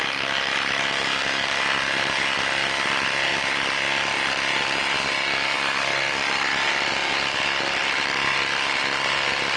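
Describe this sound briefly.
Bosch Freak 18V cordless impact driver hammering steadily under load as it drives an 8-inch lag screw into a wooden log.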